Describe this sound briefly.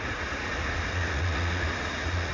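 Steady rush of surf washing up the beach.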